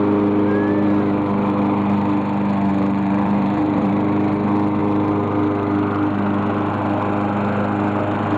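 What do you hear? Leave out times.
Gasoline walk-behind lawn mower engine running steadily and loudly as the mower is pushed across the grass.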